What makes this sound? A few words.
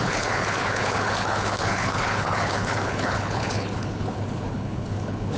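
applause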